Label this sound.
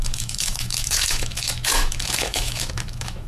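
card pack wrapper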